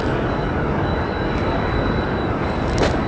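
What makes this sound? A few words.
traffic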